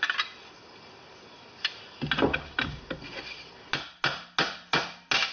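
Clicks and a scrape as the metal parts of a riding mower's electric PTO clutch are handled. About three and a half seconds in come five sharp taps, roughly three a second, as the clutch is knocked against a wooden block to seat its parts.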